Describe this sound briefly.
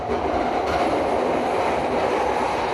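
London Underground Victoria line 2009 Stock train pulling away from the platform, heard from inside the carriage: the electric traction motors whine upward in pitch as it accelerates.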